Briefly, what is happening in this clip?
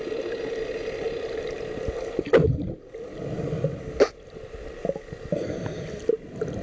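Muffled underwater sound picked up through a camera housing: a steady hum with water swirling and gurgling, and a few sharp knocks.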